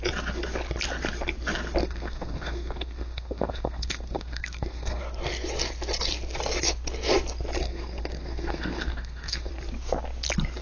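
A person chewing French fries close to the microphone, with many small crunches and bites scattered irregularly, over a steady low hum.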